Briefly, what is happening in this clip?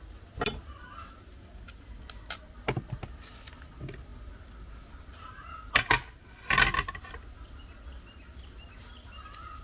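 Scattered knocks and clinks of hand food preparation: a wooden rolling pin on a board and a kitchen knife against a plate and chopping board.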